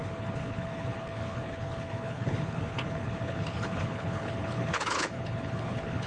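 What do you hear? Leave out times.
Ferkeltaxe railbus running along a branch line, heard from inside the cab: a steady low diesel drone and rolling rumble.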